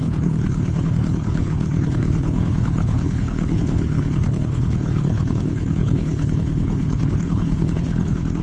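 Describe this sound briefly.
Boat's outboard motor running steadily at trolling speed.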